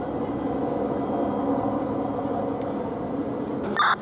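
Steady drone of fire engines running, with a sharp click just before the end.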